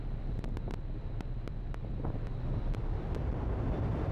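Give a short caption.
Ratchet strap being cranked tight.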